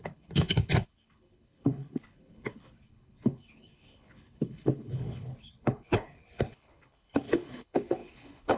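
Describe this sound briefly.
Hands handling and setting down small household items on a tabletop: a run of taps, clicks and knocks, with stretches of rustling.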